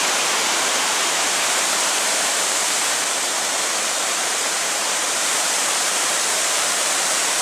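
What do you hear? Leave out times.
Waterfall and fast-flowing river water rushing, a steady loud roar of white water.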